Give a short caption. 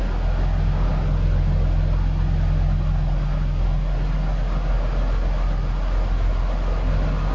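2000 BMW Z3 2.3's 2.5-litre straight-six engine idling steadily after a major tune-up.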